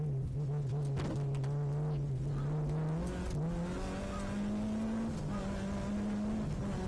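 Peugeot 205 GTI rally car's four-cylinder engine under load, heard from inside the cabin. Its pitch holds, steps up about three seconds in and climbs, then drops back a little past five seconds. A sharp knock comes about a second in.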